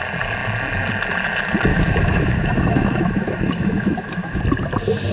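Scuba breathing heard underwater: exhaled regulator bubbles rumble and gurgle for about three seconds, starting a little over a second in. A short hiss of an inhale through the regulator follows near the end, over a steady faint hum.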